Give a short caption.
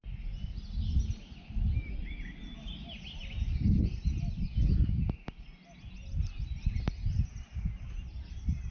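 Small birds chirping and singing in many short, quick calls.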